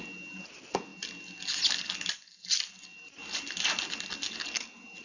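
Hands leafing through a stack of trading cards, the cards clicking and rustling against each other in two quick flurries, about one and a half seconds in and again about three and a half seconds in. A faint steady high tone runs underneath.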